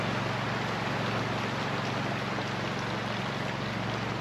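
Heavy rain with muddy rainwater running like a creek along the rows: a steady, dense rushing hiss that starts abruptly.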